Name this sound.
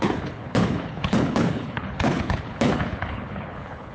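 fireworks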